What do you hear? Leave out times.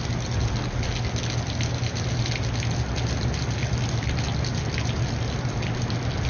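Moderate rain pattering steadily in a dense spray of drops.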